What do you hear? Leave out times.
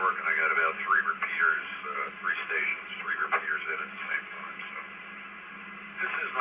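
A two-way radio's speaker.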